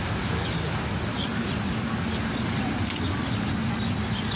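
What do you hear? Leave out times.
Background chirping of small animals.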